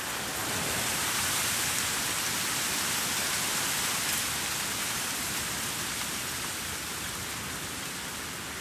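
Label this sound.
wind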